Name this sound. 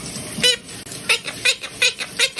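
parrot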